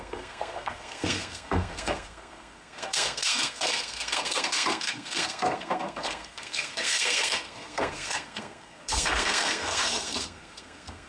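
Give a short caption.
Wooden boards being handled on a workbench counter: irregular knocks, scrapes and rubs as long planks are shifted, measured and marked, with a few sharp knocks of wood set down.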